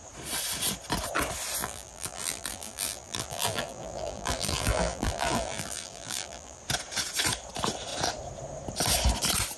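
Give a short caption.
Trading cards being handled and slid into plastic card sleeves: faint, irregular sliding and rustling with small taps and clicks, and a few louder swishes.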